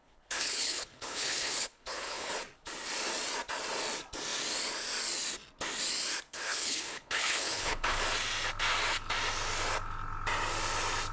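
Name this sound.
airbrush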